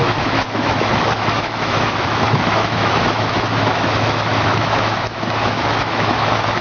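Dense, steady splashing and pattering of a mass of freshly harvested milkfish thrashing in the net and on the boat's deck, like heavy rain, over a steady low hum.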